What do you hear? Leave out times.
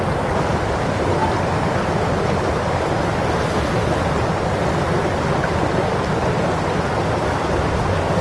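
Shallow river babbling steadily over a stony, gravel bed: an even, unbroken rush of running water.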